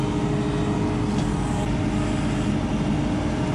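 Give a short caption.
ASV RT-40 compact track loader's diesel engine running steadily while the machine drives and grades sand, heard from inside the open cab: a constant low rumble with several steady held tones and no break.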